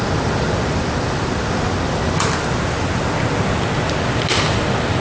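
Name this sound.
wire connection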